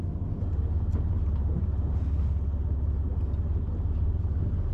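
Steady low drone of the charter boat's engine running under way, with wind rumbling on the microphone.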